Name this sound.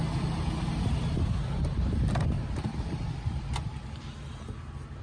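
car door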